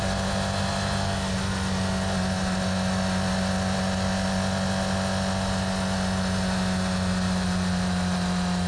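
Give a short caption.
1999 Yamaha YZF-R6's 600 cc inline-four engine, heard from the bike inside a tunnel.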